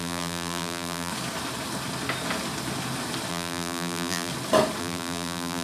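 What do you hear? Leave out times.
Mixed vegetables and sausage simmering in broth in a frying pan, a steady sizzling hiss as the vegetables cook until tender. A few faint clicks sound over it.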